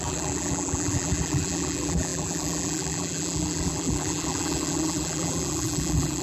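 Diesel engine of a sugarcane-laden truck running at low speed, a steady low hum, with a few knocks, the sharpest about two seconds in.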